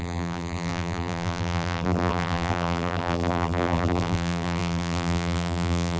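Small boat's outboard motor running at speed, with water rushing past the hull and a few knocks of the hull on the waves about two to four seconds in.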